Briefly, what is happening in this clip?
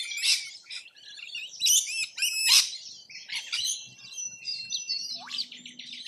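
A flock of parrots chattering and squawking, with many short high-pitched calls overlapping without a break.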